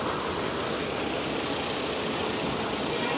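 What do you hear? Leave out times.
Steady engine noise from idling fire apparatus mixed with city street noise.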